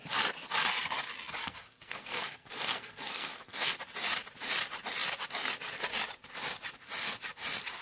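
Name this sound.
sponge scratching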